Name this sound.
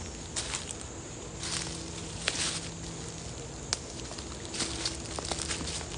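hatchet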